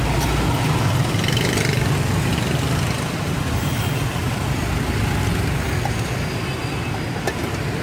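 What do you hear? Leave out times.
Steady rumble of street traffic, with a few faint clicks.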